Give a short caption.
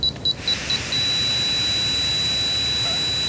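BACtrack S30 breathalyzer beeping: a run of quick high beeps.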